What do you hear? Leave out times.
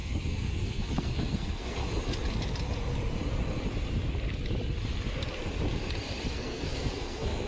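Mountain bike descending a dirt trail at speed: steady wind buffeting the microphone over the rumble of knobby tyres on packed dirt, with small knocks from bumps.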